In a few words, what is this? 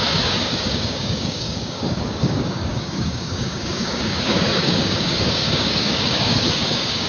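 ocean waves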